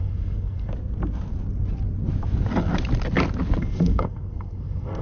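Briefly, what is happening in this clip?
Wind rumbling steadily on the microphone aboard a fishing kayak.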